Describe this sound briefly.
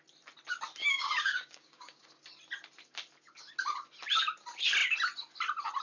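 Girls shrieking and squealing in several high-pitched bouts as they are sprayed with freezing-cold water from pump-action spray bottles, with short hisses of spray between the squeals.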